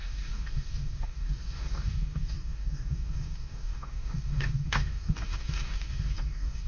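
Wooden paddle stroking through the water beside a wooden dugout canoe, with a few sharp knocks and splashes about four and a half to five and a half seconds in, over a steady low rumble.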